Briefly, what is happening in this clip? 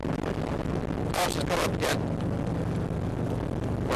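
Rally-prepared 1997 Subaru Impreza with a WRX engine swap running hard on a rough gravel stage, heard from inside the cabin: a steady engine drone with three loud bursts of noise.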